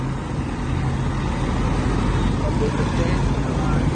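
Steady road noise heard from the open boot of a moving car: tyres on the road, a low engine hum, and the rush of air past the open rear.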